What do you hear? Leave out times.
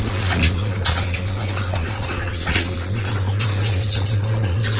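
People eating a meal of chicken curry with roti and rice: chewing, with many scattered small clicks and taps from the food and plates, over a steady low hum.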